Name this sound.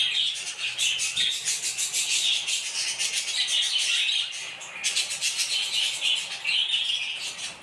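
budgerigar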